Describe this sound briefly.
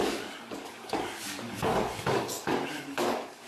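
Punches landing on punching bags, a hanging heavy bag and a free-standing bag, in quick irregular combinations: about a dozen sharp thuds and slaps.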